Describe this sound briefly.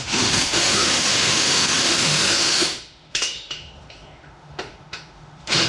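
A handheld power tool running in bursts on the ATV's rear wheel nuts as the wheel is fitted.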